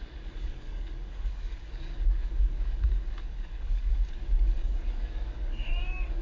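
Uneven low rumble of wind and water on the microphone of a camera riding low on a stand-up paddleboard, growing louder about two seconds in. A short high call sounds near the end.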